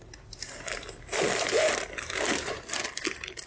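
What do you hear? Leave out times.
Plastic courier mailer bag crinkling as it is handled and opened by hand.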